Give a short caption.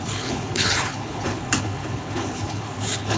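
Spatula stirring and scraping dry flour around a pan as it roasts: soft, scattered scrapes over a faint low hum.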